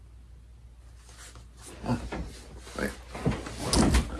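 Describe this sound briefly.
Rummaging.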